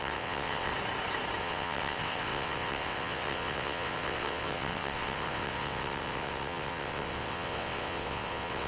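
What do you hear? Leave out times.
Truck engines idling, a steady hum over a constant wash of noise.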